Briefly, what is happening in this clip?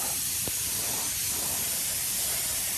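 Compressed-air paint spray gun hissing steadily as it sprays paint onto a motorcycle body panel. The trigger is let go briefly a few times.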